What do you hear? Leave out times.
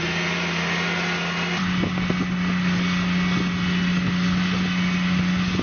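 Diesel engine of a tracked Bron drainage plow running steadily with a low hum as it pulls the plow through the ground laying drain pipe.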